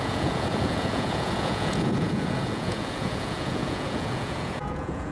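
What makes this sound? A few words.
car engine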